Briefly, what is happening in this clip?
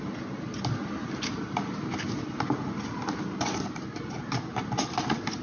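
Kittens' claws scratching and tapping on a cardboard box as they play: irregular light clicks and scrapes over a steady low background noise.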